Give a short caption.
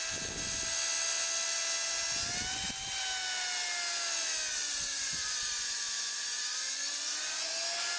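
Vacuum cleaner motor converted into a siren, its slotted shroud chopping the impeller's air, giving a loud siren wail. The pitch follows the motor speed set on a variac.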